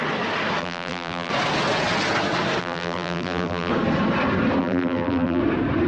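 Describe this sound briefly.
Jet noise from an EAV-8B+ Harrier II's Rolls-Royce Pegasus turbofan in flight, a steady heavy rush.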